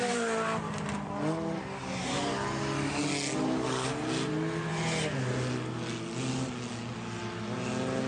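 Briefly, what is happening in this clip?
Several stock-bodied race car engines on a dirt oval revving and backing off through the turns, their pitches rising and falling and overlapping as the cars pass close.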